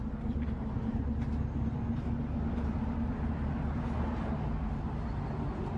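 Pickup truck's engine running with a deep, steady rumble.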